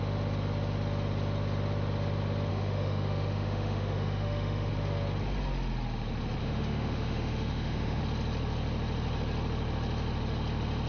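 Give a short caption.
Tractor engine running steadily.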